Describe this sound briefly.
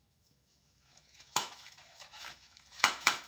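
Hand pruning shears cutting through a green mango branch.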